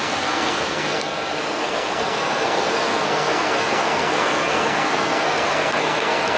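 Steady, even rushing noise with a faint low hum, the constant background of an enclosed exhibit hall; a couple of faint ticks come through it.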